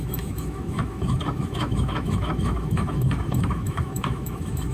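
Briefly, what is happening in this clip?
CPM 3V steel knife blade being sharpened on a Shapton Pro whetstone: rapid, repeated scraping strokes of steel on stone, with a couple of brief pauses.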